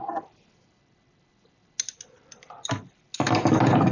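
Metal hand tools and tube fittings handled on a wooden workbench: a few light clicks about halfway through, then a louder run of clinking and clattering near the end.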